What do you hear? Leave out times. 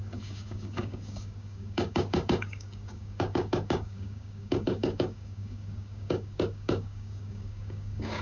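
Fingernails tapping on a cardboard box in quick groups of three or four taps, with a brief scratch between them.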